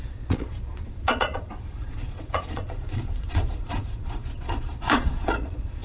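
Kitchen knife cutting down through the rind of a fresh pineapple, a run of short irregular scraping cuts, with one sharper knock about five seconds in.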